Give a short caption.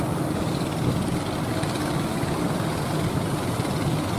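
Motors of several outrigger fishing boats running steadily as the boats push out through breaking waves, mixed with the constant wash of surf.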